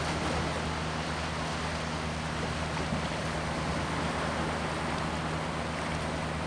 龍門村, Huxi Township - Wave
At the beach, sound of the Waves, There are boats on the sea
Zoom H2n MS+XY
Penghu County, Taiwan, 21 October, ~11:00